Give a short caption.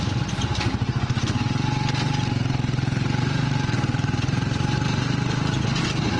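Motorcycle-with-sidecar (tricycle) engine running steadily and loudly, with no breaks.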